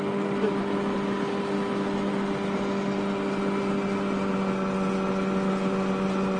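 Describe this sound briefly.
Boat engine running at a constant cruising speed, a steady drone that does not change in pitch, over the rushing hiss of the water.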